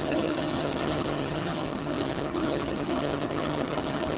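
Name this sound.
lathe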